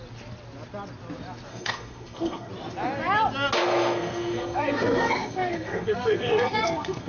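A slowpitch softball bat hits the ball with a single sharp crack about one and a half seconds in. Players' voices follow, shouting and calling out, with a loud burst of noise close to the microphone shortly after the hit.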